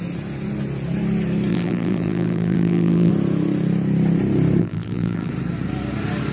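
A machine running with a steady low drone, which dips briefly about five seconds in and then carries on.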